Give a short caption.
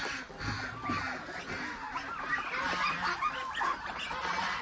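A mixed flock of ducks, turkeys and chickens calling over one another in a continuous clamour at feeding time.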